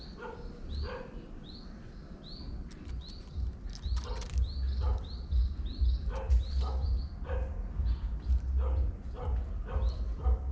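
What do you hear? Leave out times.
A dog barking in short, repeated yelps.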